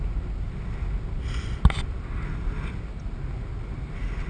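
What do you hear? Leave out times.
Wind rush from the airflow past a paraglider in flight, heard on the camera's microphone as a steady low rumble.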